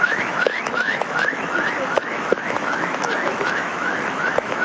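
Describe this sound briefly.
Floodwater rushing steadily.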